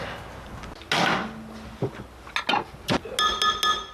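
Knocks and clinks of glass measuring cups and metal spatulas being handled on a wooden workbench, with a short rushing noise about a second in and several quick, ringing clinks near the end.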